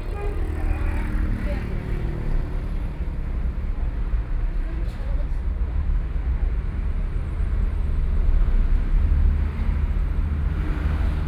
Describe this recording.
Traffic Sound, Ambulance warning sound, Binaural recording, Zoom H6+ Soundman OKM II